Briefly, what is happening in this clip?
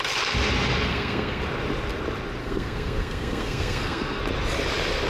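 Ice-hockey skates scraping and carving on rink ice, with sharp clicks and knocks from sticks and puck throughout.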